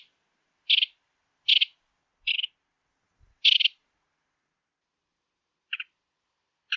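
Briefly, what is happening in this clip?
Cobb's wren (Falkland wren) calling.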